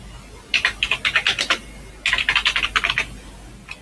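Typing on a computer keyboard: two quick runs of keystrokes, each about a second long, then a single key press near the end as a command is entered.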